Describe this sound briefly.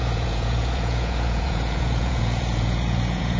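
Tractor engine running steadily at a constant speed, driving a brick-making machine.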